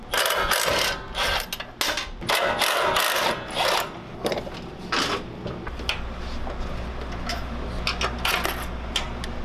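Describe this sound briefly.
Hand tools at work on a mini bike's bolts: metal clinks and knocks of wrenches and a ratchet, and loose nuts and bolts clattering as they are set down. The clicks come in irregular clusters with short busier stretches.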